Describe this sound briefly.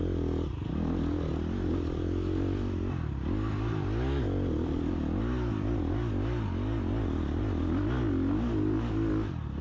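Dirt bike engine heard onboard at race pace, the revs repeatedly climbing and dropping as the rider works the throttle and gears over rough off-road terrain. Short knocks and clatter come from the bike over the bumps.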